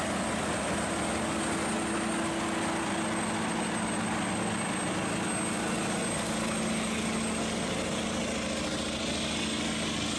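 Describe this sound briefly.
Heavily loaded Scania R580 truck running downhill, its V8 engine and brakes making a loud, steady noise with a few held tones in it, the truck braking under a 60-ton load on the descent.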